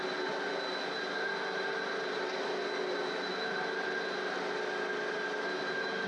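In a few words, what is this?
vacuum cleaner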